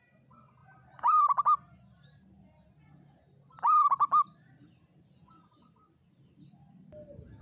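Zebra dove (perkutut) cooing: two loud calls about two and a half seconds apart, each a quick run of four or five trilled coos lasting about half a second. Fainter, softer notes come between them, and a mix of faint calls and low background noise comes in near the end.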